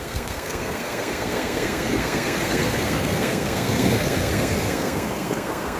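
Sea surf washing against the shore, a steady wash that swells slightly and eases off again.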